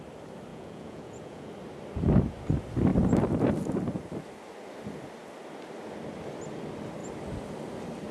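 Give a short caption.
Wind blowing through a snowstorm.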